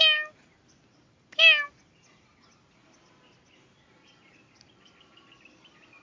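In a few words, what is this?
cat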